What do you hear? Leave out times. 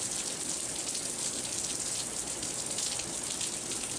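Thunderstorm: steady rain falling.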